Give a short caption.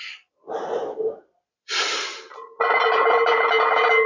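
A weightlifter breathing hard while bracing under a heavy barbell for a back squat.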